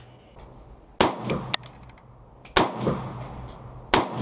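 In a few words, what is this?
rifle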